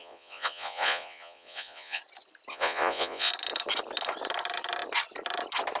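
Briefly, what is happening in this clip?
Steel trowel scraping mortar and knocking on hollow clay bricks.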